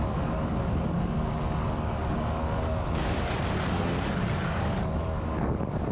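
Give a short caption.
Sherco trials motorcycle engine running under way, its pitch climbing and dropping several times as it is revved through the gears, with wind noise on the microphone.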